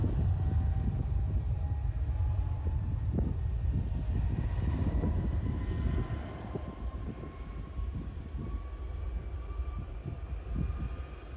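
Twin rear-mounted Rolls-Royce BR715 turbofans of a Boeing 717 rolling away down the runway: a heavy low rumble under a thin engine whine that rises slowly in pitch. The rumble drops off about halfway through as the jet draws away.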